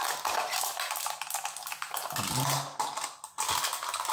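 Hard plastic surprise-egg capsule being handled and pried open by hand: a continuous run of small plastic clicks and rattles.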